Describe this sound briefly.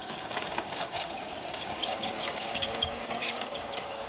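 Lionel G-scale Thomas the Tank Engine toy train running on its track.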